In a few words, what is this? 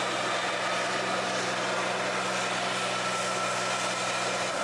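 truck engine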